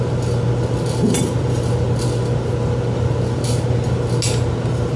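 A few light clinks and knocks of kitchenware, the sharpest about four and a half seconds in, over a low steady hum.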